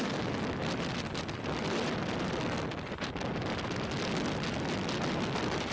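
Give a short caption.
Strong wind blowing steadily across the microphone aboard a Dragonfly trimaran under sail, over the rush of choppy water past the hulls.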